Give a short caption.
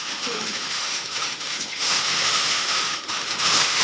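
Plastic packaging bag crinkling and rustling as it is pulled off a flat-screen TV, in several bursts with short pauses.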